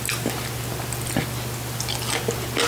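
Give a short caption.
A person eating close to the microphone: crisp, irregular crunching and chewing of lettuce-wrapped papaya salad and fried sour fish.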